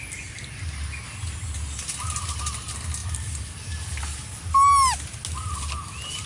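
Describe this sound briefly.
Animal calls.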